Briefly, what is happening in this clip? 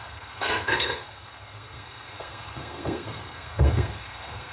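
Chopped tomato and onion frying in oil in a pan, a quiet steady sizzle, broken by three sharp clinks and knocks of kitchenware.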